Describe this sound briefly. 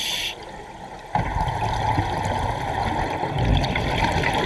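Scuba regulator breathing underwater.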